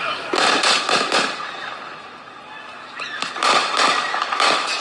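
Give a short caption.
Gunshots on a handheld night-time video recording.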